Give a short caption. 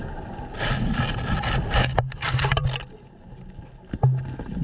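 Muffled underwater noise picked up by a diver's GoPro: water movement with many short knocks and clatters, over a low hum that comes and goes.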